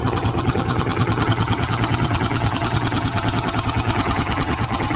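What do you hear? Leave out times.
Yamaha XT600E single-cylinder four-stroke idling steadily through its stock Yamaha muffler.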